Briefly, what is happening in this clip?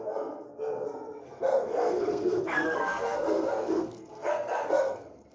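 Dogs barking repeatedly in short, irregular bursts.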